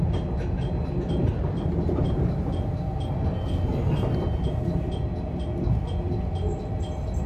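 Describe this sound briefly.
415 series electric multiple unit running, heard from inside its leading cab: a steady rumble of wheels on the rails.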